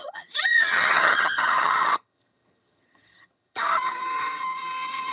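A person screaming twice in a shrill, loud voice, each scream about a second and a half long: the first slides down in pitch, the second is held on one steady pitch.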